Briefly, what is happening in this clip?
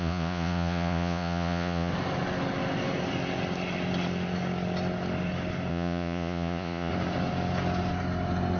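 Deutz-Fahr tractor's diesel engine running steadily under load while it pulls a trailed mower topping grass.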